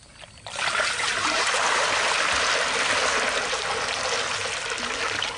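Water poured in a steady stream from a plastic container into a large iron wok, splashing on the metal. It starts about a second in and cuts off suddenly near the end.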